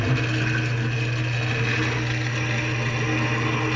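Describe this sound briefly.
Drill press running with a steady hum as a freshly hand-sharpened twist drill bores into a steel block, cutting cleanly with good chips coming off.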